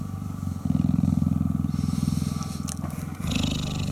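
Adult cheetah purring contentedly while suckling on a human thumb: a low, rapid, continuous rumble that grows louder about a second in and softens again near the end.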